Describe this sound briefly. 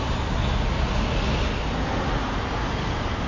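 Steady road traffic noise, a continuous low rumble of passing vehicles with no distinct events.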